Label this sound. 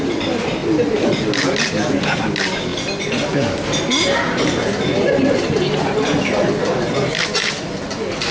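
crowd chatter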